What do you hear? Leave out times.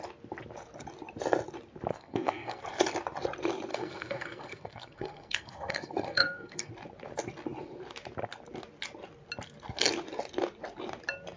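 Fast eating of pani puri: crisp hollow puris are dunked into a glass bowl of spiced water and eaten one after another. Crunching and chewing come in irregular bursts, with wet sounds from the water and light clinks against the glass bowl.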